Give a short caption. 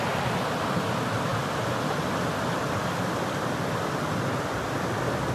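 Small waterfalls and rapids on a river, white water running steadily over rocks.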